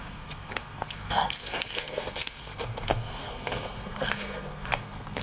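Eating sounds: a watermelon-slice-shaped sweet is bitten and chewed, giving many sharp crackles and clicks, loudest around one and a half seconds in.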